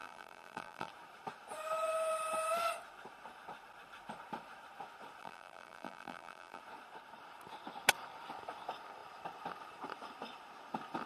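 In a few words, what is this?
steam train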